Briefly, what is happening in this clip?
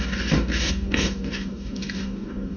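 Powdered egg cure being shaken from a plastic shaker jar onto salmon eggs in a metal tray.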